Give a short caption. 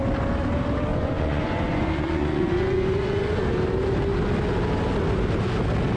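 Sport motorcycle engine at track speed, its pitch climbing as it accelerates and dropping as it slows, under heavy wind noise on the microphone.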